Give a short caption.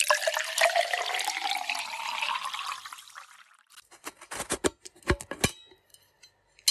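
Milk poured into a stainless steel mug.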